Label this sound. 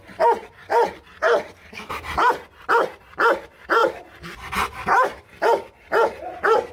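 dog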